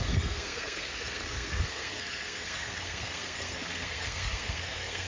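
Shallow creek water running steadily, an even rushing hiss, with two brief low thumps about half a second and one and a half seconds in.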